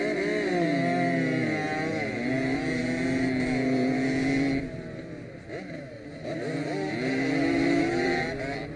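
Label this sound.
motorcycle engine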